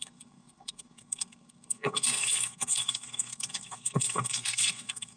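Metal kitchen utensils clattering and scraping against a pan and plate as a cooked pancake is lifted out. The clatter starts about two seconds in, after a quiet stretch, and comes as irregular clicks and clinks, with a faint steady hum underneath.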